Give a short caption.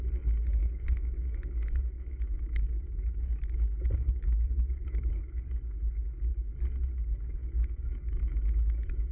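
Heavy low rumble of wind and road vibration on a handlebar-mounted camera on a cyclocross bike riding over bumpy grass and dirt, with frequent small clicks and rattles from the bike and mount jolting over the rough ground.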